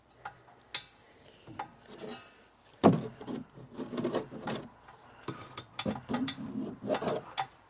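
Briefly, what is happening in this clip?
Hand tools clicking and knocking as they are handled while a breaker bar is readied on a brake caliper bracket bolt.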